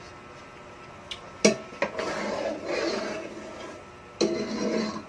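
Metal ladle stirring a pot of simmering sauce: a sharp knock against the pot about one and a half seconds in, then scraping around the pot, and another knock and scrape about four and a half seconds in.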